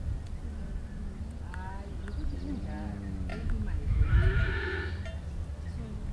Lupane, Zimbabwe - On the way to the village borehole…
I’m joining Thembi and her sister fetching water from the local borehole. We walk for about 20 minutes through the bush before reaching the borehole….
The recordings are archived at: